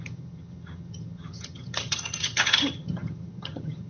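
Small hard objects clicking and clattering against a tabletop, a short burst of clicks about two seconds in, over a low steady hum.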